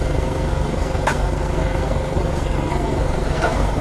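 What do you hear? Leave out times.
A small engine running at a steady speed, a constant hum that does not rise or fall.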